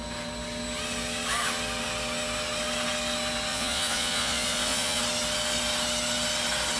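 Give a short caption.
Small electric motors and plastic gearing of a motorised Lego Technic skid steer and truck whirring, stopping and starting several times with short pauses between spells.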